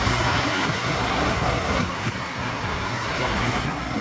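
Farm tractor's diesel engine running hard under heavy load as it drags a weight-transfer pulling sled, a steady loud rumble with no let-up.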